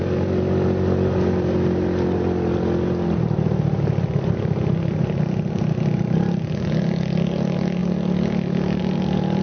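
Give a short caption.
Off-road buggy engine running while the buggy drives along a dirt trail, its pitch falling and rising several times as the throttle changes.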